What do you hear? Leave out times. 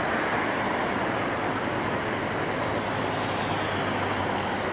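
Boeing 747-8F freighter's four GEnx turbofan jet engines during landing.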